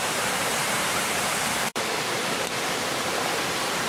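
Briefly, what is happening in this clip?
Steady rushing of a river running over rocks.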